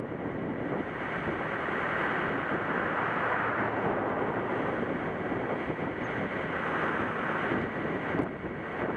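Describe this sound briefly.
Wind buffeting the microphone in steady gusts, with ocean surf breaking behind it.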